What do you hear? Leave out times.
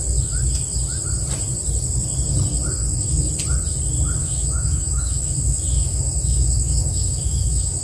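Ambient insect chorus: a continuous high-pitched steady drone of crickets or cicadas.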